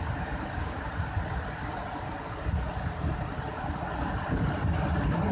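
Steady roar of a river waterfall in high flow, muddy water rushing over several rock ledges into a churning pool, with an uneven low rumble underneath.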